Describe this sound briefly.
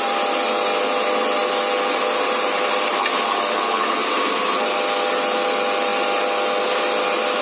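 Woodworking machines on a wooden-handle production line running steadily: a constant noisy whir with several whining tones that come and go as the machines work.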